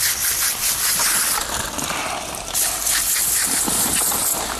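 Garden hose spray nozzle spraying water onto a hanging rabbit carcass to rinse it, a steady hiss in two bursts: the first lasts about a second and a half, the second runs from a little under three seconds in until past four.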